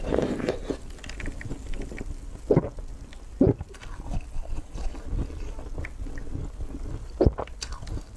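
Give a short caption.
Close-miked wet eating sounds from a chunk of frozen cola slush ice: slurping, sucking and crunching of the slushy ice.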